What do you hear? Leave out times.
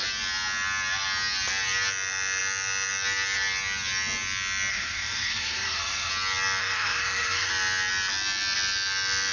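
Braun All-in-One Trimmer 3 (MGK3220) cordless hair trimmer running steadily as it is passed over a closely cropped scalp, cutting the short hair.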